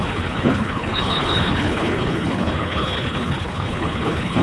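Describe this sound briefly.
Busy street traffic: auto-rickshaws and motorcycles passing, a steady mix of small engines and road noise.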